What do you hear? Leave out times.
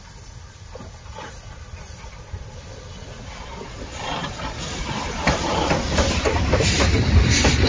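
German class 52 steam locomotive 52 8082-1 approaching and passing.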